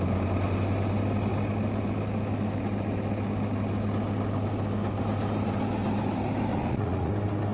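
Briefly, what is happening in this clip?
Farmtrac tractor's diesel engine running steadily while driving a Chaany 2100 straw reaper that cuts stubble and blows the straw out through its delivery pipe.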